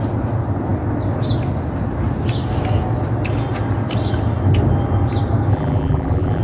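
Small birds chirping, short high chirps coming irregularly, several close together at times, over a steady low hum.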